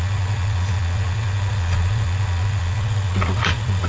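Steady low electrical mains hum, with one sharp click near the end.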